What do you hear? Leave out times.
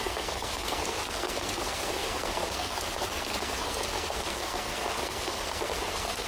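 Steady rain falling on a window: an even wash of rain with countless small drops ticking against the glass.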